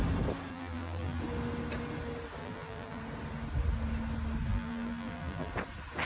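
Farm loader tractor's engine running steadily, with a faint steady whine over its rumble. A quick run of sharp metal clattering knocks near the end.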